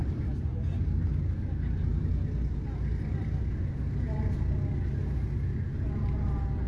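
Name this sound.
ferry engine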